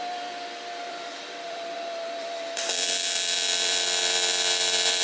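AC TIG welding arc on an aluminium pipe, set to 170 amps at a 90 hertz AC frequency, striking suddenly and buzzing steadily. The buzz gets louder about three seconds in.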